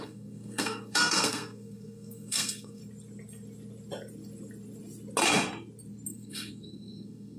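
A spatula scrapes and knocks against a non-stick kadhai as mutton pieces are stirred, making several short clatters. About five seconds in, a glass lid clanks down onto the pan, the loudest sound. A steady low hum runs underneath and cuts off near the end.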